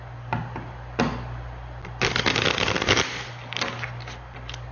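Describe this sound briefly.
A deck of tarot cards being shuffled by hand.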